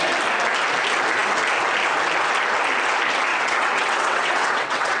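Church congregation applauding: dense, steady clapping that starts all at once and begins to thin out near the end.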